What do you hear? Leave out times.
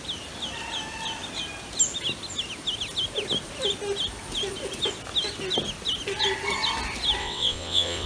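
Ducklings peeping faintly.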